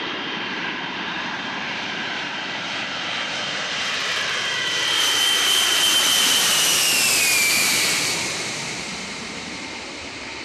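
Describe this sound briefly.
Boeing E-3A Sentry AWACS (Boeing 707 airframe) on final approach.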